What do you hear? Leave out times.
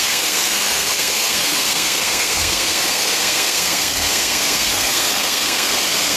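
Steady rushing whir of model trains running on a large layout.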